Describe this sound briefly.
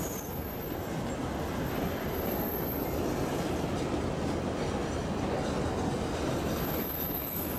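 Wagons of a long Babaranjang coal train rolling past close by: a steady rumble and clatter of steel wheels on rail, with thin high-pitched wheel squeals a few times.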